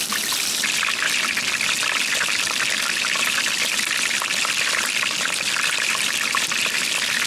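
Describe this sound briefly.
Chicken pieces frying in oil in a pan.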